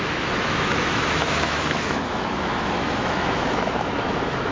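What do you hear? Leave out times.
Steady rumble of construction-site machinery and traffic.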